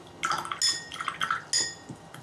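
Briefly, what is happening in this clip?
A paintbrush being rinsed in a glass jar of water: a quick run of ringing clinks as the brush knocks against the glass.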